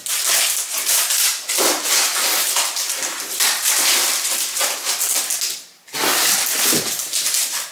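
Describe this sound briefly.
Plastic-wrapped packs of small cardboard eyelash boxes rustling and clacking as they are handled and stacked into a suitcase, in quick irregular bursts.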